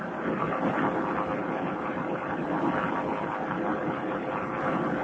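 Paramotor trike's Vittorazi Moster two-stroke engine and propeller running steadily in flight, mixed with wind rush, picked up through a helmet Bluetooth headset microphone.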